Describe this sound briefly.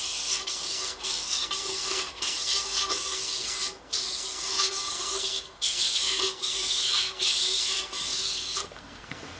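Aerosol spray can spraying at a diesel engine piston: a run of short spurts.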